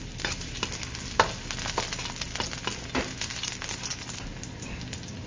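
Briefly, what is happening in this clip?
Garlic frying in hot oil in a metal wok, with a spatula clicking and scraping against the pan as it is stirred.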